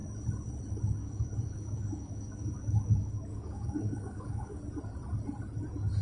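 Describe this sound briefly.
Cabin noise of a propeller airliner in flight: the engines and propellers make a steady low rumble that swells and eases slightly, with a faint steady high whine above it.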